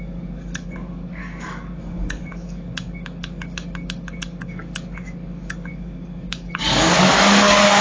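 Light clicks of an action camera's buttons being pressed while it is being switched off. About six and a half seconds in, a much louder steady rushing noise starts suddenly and carries on.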